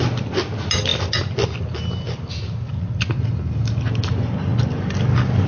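Close-up chewing and mouth sounds of a person eating, with short clinks of a metal fork against a plate, the loudest a little over half a second in. A faint low hum runs underneath.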